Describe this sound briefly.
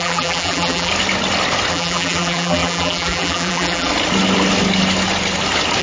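Water pouring steadily from a terracotta urn's spout and splashing into a garden fish pond, the pond pump's return flow.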